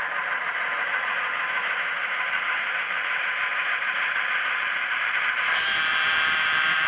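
EMD 567 diesel engine sound from the LokSound Select decoders in HO-scale Santa Fe F3 locomotives, played through their tiny onboard speakers as a steady, thin, hissy engine drone while the model rolls along the track. Near the end, a higher pitched tone joins for about a second and a half.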